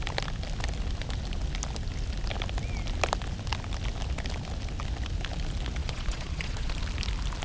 Loka, river Drava - winter will be gone soon, rain on pumpkin shells